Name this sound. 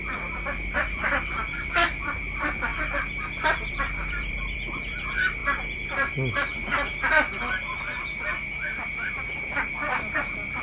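frogs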